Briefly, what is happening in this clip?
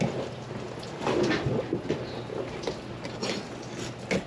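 Fillet knife working along a Pacific halibut's backbone, scraping and ticking over the rib bones as it cuts, in irregular clicks and scrapes with wet handling of the flesh.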